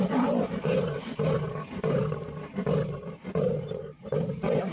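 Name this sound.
big cat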